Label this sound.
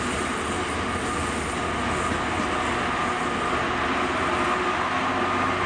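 freight train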